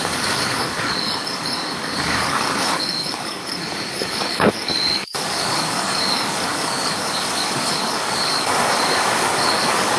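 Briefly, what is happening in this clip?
Crickets chirping in a steady, evenly pulsing trill.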